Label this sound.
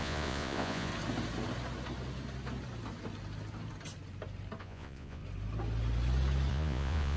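diesel engine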